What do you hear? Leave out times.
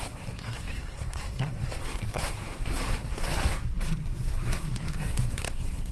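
Hands scraping dry, crumbly soil and rustling radish leaves while digging out and pulling up a white radish, with scattered small crackles and clicks of soil and roots. A steady low rumble runs underneath.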